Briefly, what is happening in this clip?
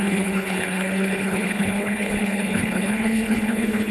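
Electric motors and propellers of a remote-controlled camera drone in flight: a loud, steady hum whose pitch wavers up and down as the throttle changes.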